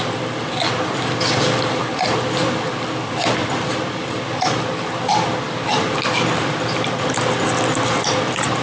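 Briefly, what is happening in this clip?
A dog chewing a rawhide strip: irregular crunching clicks as it gnaws.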